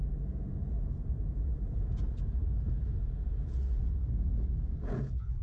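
Citroën car driving at about 56 km/h, heard from inside the cabin: a steady low rumble of engine, tyre and wind noise that grows slightly louder.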